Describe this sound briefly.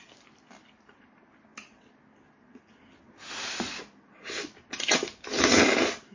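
A man slurping thick kalguksu noodles.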